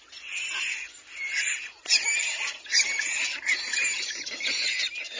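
Little black cormorant nestlings giving repeated harsh begging calls at the nest, each burst lasting half a second to a second with short breaks between.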